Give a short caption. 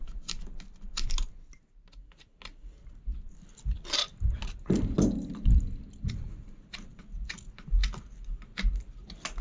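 Metal parts and wires of an old furnace blower motor knocking and clicking as they are handled.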